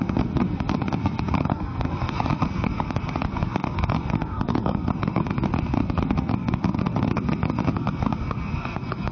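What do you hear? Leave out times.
Aerial fireworks display in its finale.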